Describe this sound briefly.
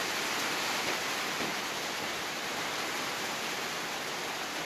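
Steady hiss and bubbling of a large pot of sugar syrup at a rolling boil.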